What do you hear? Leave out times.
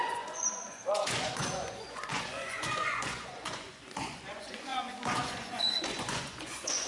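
A basketball bouncing on a sports-hall floor during play, with players' voices calling out throughout, all echoing in a large gym.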